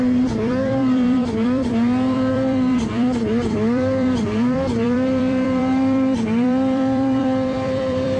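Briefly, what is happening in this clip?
Ski-Doo turbo snowmobile engine running hard through deep powder, its note held high and repeatedly dipping and climbing back as the throttle is feathered.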